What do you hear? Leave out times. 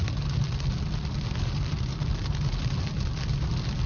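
Steady road noise inside a car driving through heavy rain: a low rumble of the car running on the wet road, with the hiss of rain on the body and windshield over it.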